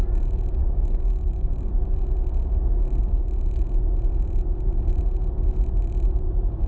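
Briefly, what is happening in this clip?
Steady road and engine noise inside a car's cabin at highway cruising speed: a low rumble with a steady hum over it.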